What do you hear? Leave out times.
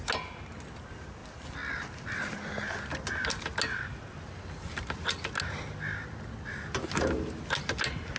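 Hydraulic floor jack being pumped by hand under load.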